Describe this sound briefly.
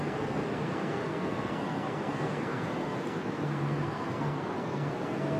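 Steady background noise of road traffic.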